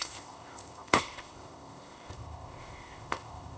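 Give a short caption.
A rock pounding a small wooden cross post into soft dirt.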